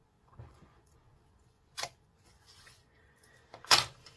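Two sharp clicks over faint paper rustling, one about one and a half seconds in and a louder one about three and a half seconds in: a clear acrylic stamping block being handled and lifted off the card stock.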